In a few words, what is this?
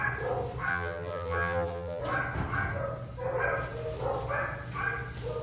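dog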